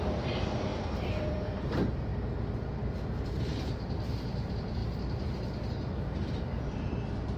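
Steady mechanical hum inside the driver's cab of a Keihin-Tohoku Line E233-series commuter train, with a sharp click about two seconds in and another near the end.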